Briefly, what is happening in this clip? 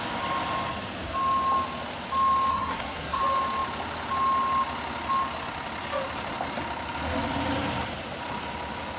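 Front-loader garbage truck backing up, its reverse alarm beeping evenly over the running diesel engine.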